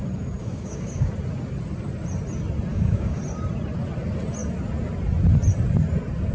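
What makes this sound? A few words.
jet airliner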